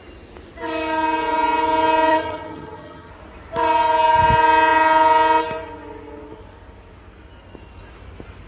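Horn of a Plasser track maintenance machine sounding two long blasts, the second a little longer, each with several steady tones at once.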